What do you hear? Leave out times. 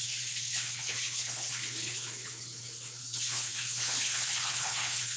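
Tap water running into a laundry sink and splashing over a plastic part rinsed under the stream.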